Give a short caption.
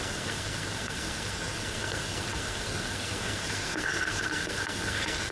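Pigeons pecking seed off a hard window ledge: faint, scattered sharp taps.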